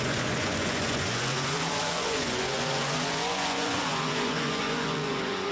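Two drag-racing pickup trucks launching hard side by side and accelerating down the strip. Their engines climb in pitch and drop back at each upshift.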